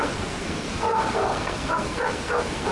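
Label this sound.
dog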